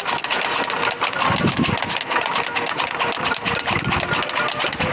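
A harness horse's hooves clip-clopping in a fast trot on a paved road as it pulls a racing cart.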